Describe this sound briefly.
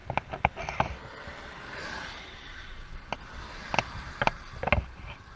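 Scattered knocks, clicks and scrapes over a faint steady background noise.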